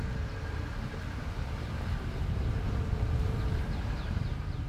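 Car driving slowly along a rough dirt lane: a steady low rumble of engine and tyres, with wind buffeting the microphone held outside the car.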